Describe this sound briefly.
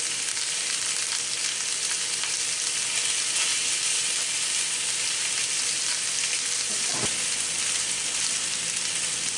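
New York strip steaks and garlic searing in a hot cast iron skillet, a steady sizzle with a few faint clicks.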